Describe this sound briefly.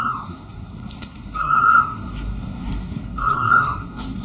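A bird calling over and over.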